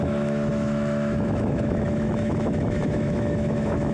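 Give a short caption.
Boat motor running steadily at one pitch, with wind rushing over the microphone.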